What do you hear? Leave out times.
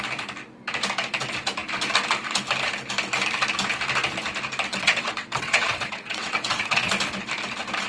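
Fast touch-typing on a computer keyboard: a dense, continuous patter of key presses.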